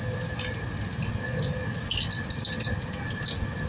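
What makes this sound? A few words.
frying oil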